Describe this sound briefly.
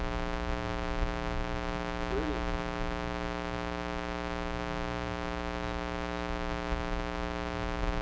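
A steady hum made of many fixed tones that never change in pitch, over an uneven low rumble like wind buffeting the microphone.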